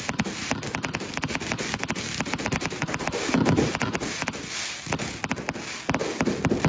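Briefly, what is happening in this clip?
Fireworks going off in a dense volley of bangs and crackling.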